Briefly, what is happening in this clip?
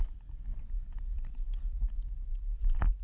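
Low rumble on the microphone, with a few sharp knocks.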